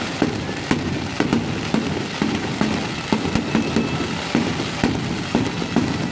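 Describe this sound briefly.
Fireworks display going off.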